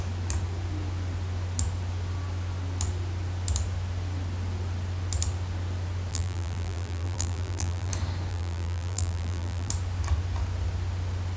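Computer mouse clicking: about fifteen single clicks at irregular intervals, over a steady low hum.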